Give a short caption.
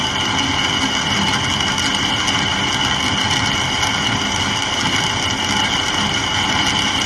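Peugeot Outillage drill press running with an 8 mm twist bit boring into scrap metal: a steady motor and spindle hum under the scraping of the bit cutting, growing gradually louder. The spindle speed is one the owner finds almost too fast for metal.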